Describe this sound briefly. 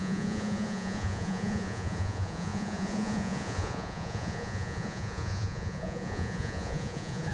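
Snowmobile engine running under throttle, heard close up, its pitch rising and falling as the rider speeds up and eases off.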